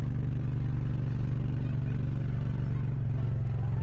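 Small engine running steadily at an even speed, pulling a barrel-train ride of cow-painted carts, with a constant low drone as heard from a seat in one of the towed carts.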